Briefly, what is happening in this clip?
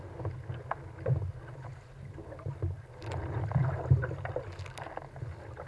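Rough sea water splashing and sloshing against a kayak's hull as it is paddled downwind through choppy waves, in irregular surges over a constant low rumble.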